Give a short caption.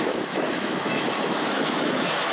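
Diesel railcar KiHa 2004 running along the track: engine and wheels on the rails, with many short clacks, slowly fading as it pulls away.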